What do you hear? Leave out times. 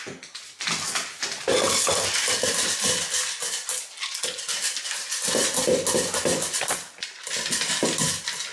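Small Shiba Inu eating dry kibble from a bowl.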